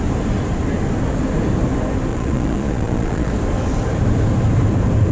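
Ferry's engines running as it manoeuvres at its berth, a steady low rumble that grows a little louder about four seconds in.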